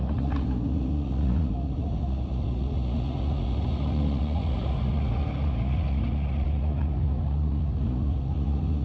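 Engines of off-road 4x4s running steadily under load as they drive through deep mud, a continuous low engine note that rises and dips a little.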